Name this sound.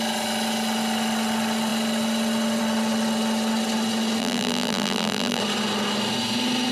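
wood lathe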